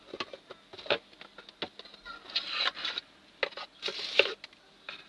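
Paper product box being handled on a tabletop: a string of light knocks and taps, the sharpest right at the start, with short rustling scrapes about two and a half and four seconds in.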